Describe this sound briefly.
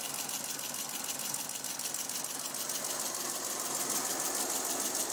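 Shengming multi-head sequin embroidery machine stitching at speed: a fast, steady, even needle clatter.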